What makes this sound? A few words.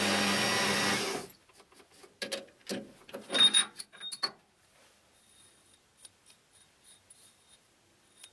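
metal parts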